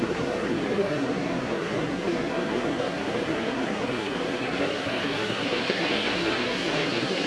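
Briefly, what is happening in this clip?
Sea surf washing onto the beach in a steady wash of noise.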